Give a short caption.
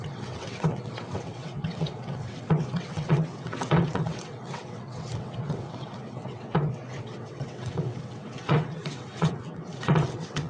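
Chopped vegetables being tossed by a gloved hand in marinade in a glass baking dish: wet squelching with irregular sharp clicks and knocks as the pieces hit the dish.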